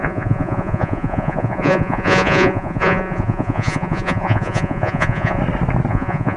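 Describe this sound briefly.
A utensil knocking and clinking against a cooking pot as vegetables are pushed into the soup.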